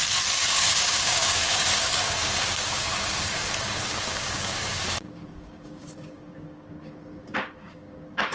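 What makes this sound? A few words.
frying pan, knife chopping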